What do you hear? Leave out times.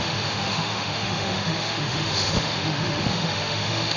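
Steady low drone of boat engines running on the river.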